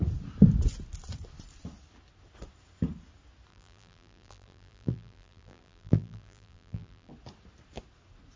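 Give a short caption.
A cat dashing across the floor.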